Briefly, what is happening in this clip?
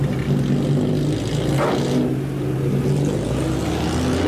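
Engines and exhausts of lowered, modified cars pulling out one after another, running steadily.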